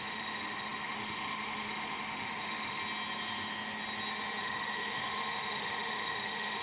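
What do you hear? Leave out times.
Ariston front-loading washing machine spinning an unbalanced load, its drum and motor running at a steady pitch without rising or falling, with a few faint ticks.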